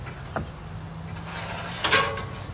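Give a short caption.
Hammer blows on wood.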